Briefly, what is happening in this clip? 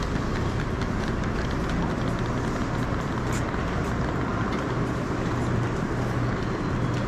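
Steady rumble and hum of a train, with faint light clicks scattered through it.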